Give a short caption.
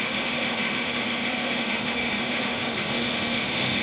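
Bandsaw running steadily with its blade ripping a thin strip off a purpleheart board as the board is fed past it on a sliding jig.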